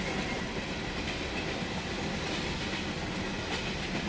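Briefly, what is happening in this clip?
Freight train of empty grain hopper cars rolling past, with steady clickety-clack and rumble from the wheels on the rails.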